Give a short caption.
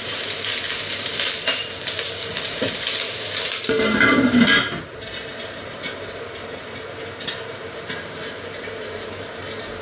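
A chicken leg sizzles as it fries in a hot enamelled cast-iron casserole.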